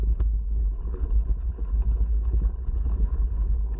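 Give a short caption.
Wind buffeting an action camera's microphone on a mountain bike riding a rocky dirt track, a heavy steady rumble, with tyres crunching over gravel and scattered rattles and knocks from the bike.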